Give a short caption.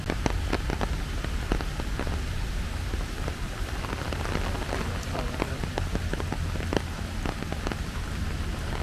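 Steady rain falling, with many sharp individual drop hits over an even hiss and a constant low rumble underneath.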